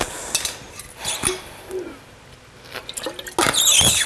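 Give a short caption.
Scattered soft clicks and knocks.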